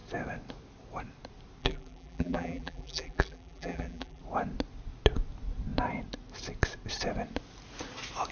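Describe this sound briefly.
A man whispering a series of numbers slowly, close to the microphone.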